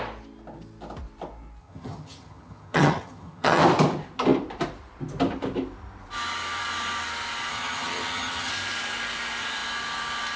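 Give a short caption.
Several separate knocks and thuds.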